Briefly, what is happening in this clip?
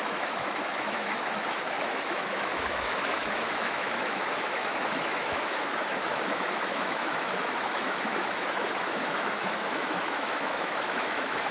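Small mountain stream running fast over stones in a shallow rocky bed: a steady, even rush and babble of water.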